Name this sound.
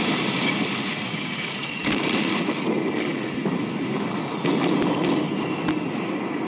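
scuba bubbles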